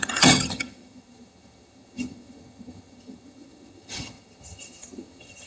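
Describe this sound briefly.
Handling of a phone being opened.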